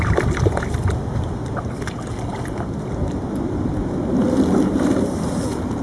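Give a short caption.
Shallow pond water sloshing and splashing around a wading Canada goose as it dabbles its bill in the water, with scattered small clicks.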